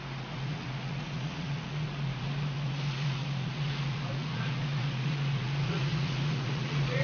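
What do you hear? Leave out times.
Boat motor running with a steady low hum, with wind buffeting the microphone.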